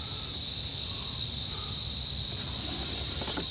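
Crickets trilling steadily in one unbroken high tone, with faint scratching of a pencil drawn along a yardstick on OSB.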